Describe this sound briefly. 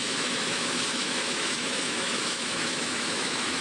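Heavy farm machinery engines running steadily.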